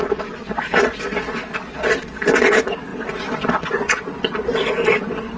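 Close, wet mouth sounds of chewing a soft, slippery jelly-like block, with irregular smacks and squelches. Sticky, slippery noises of gloved hands handling the sauce-coated piece are mixed in.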